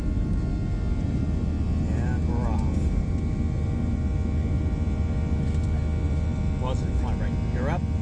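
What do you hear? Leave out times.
Boeing 737-700's CFM56-7B jet engines at takeoff thrust, heard inside the cabin: a steady, loud low rumble with several steady whining tones layered on top. This runs through the takeoff roll, liftoff and initial climb.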